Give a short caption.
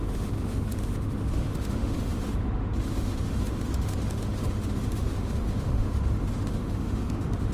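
Rain falling on a car, heard from inside the cabin: a steady low rumble under a fine patter.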